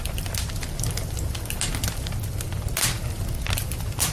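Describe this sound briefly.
Wood fire crackling in a fireplace.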